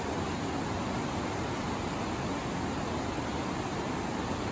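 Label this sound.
river rapids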